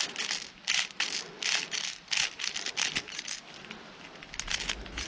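Leaves and twigs rustling and crackling right against the microphone in an irregular run of sharp crackles, with a short lull near the end.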